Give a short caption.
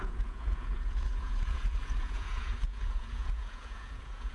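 Wind buffeting the microphone of a windsurfer's boom-mounted camera, with water rushing and splashing along the board as it planes.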